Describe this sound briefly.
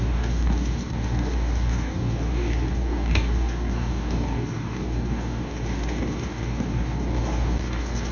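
Chicken humba simmering on a low flame in an open stainless steel pot, the braising liquid bubbling with many small pops over a steady low rumble.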